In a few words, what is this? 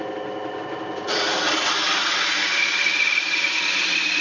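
drill press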